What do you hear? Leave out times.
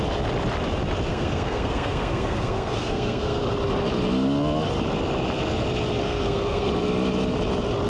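1992 Kawasaki KX250's single-cylinder two-stroke engine being ridden, revving up and down again and again as the throttle is opened and closed.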